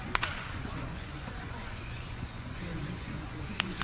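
Two sharp cracks, one about a third of a second in and a second near the end, over faint voices and a steady low background hum.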